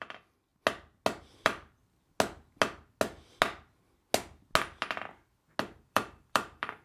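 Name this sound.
hammer on anvil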